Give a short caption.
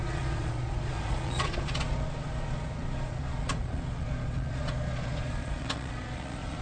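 John Deere 2025R compact tractor's three-cylinder diesel engine running steadily as the tractor drives across the yard.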